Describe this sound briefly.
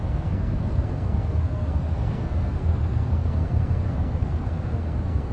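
A steady low rumble with a faint hiss over it, with no distinct events.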